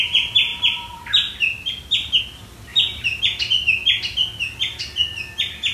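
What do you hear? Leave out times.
A bird calling in rapid, high trills.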